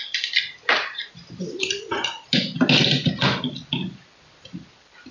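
Irregular small clicks and knocks of things being handled: a plastic charging cable and a hard zip case being handled on a table.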